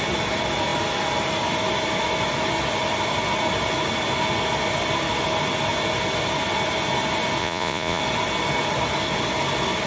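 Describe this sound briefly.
Shop vac running steadily with a whine, drawing suction through a leaf-casting setup to pull a freshly wetted comic-book page flat.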